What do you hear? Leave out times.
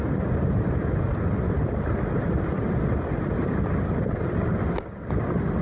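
Steady roar of the Gega waterfall pouring onto avalanche snow at its foot, with wind buffeting the microphone.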